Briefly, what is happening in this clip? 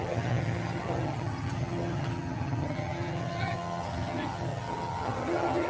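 An engine running steadily at an even pitch, with people's voices over it.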